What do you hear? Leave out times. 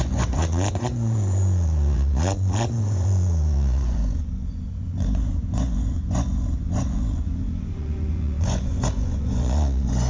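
Skoda Octavia Scout's turbocharged engine through a tuned exhaust with a stainless-steel section and twin tailpipes, revved up and down again and again with several sharp cracks between the revs.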